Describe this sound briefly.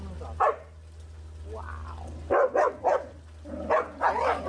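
Husky vocalizing in quick runs of short barks and yips.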